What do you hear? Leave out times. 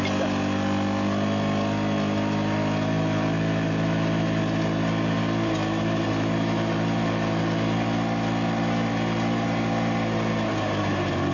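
Side-by-side UTV engine running steadily at trail speed.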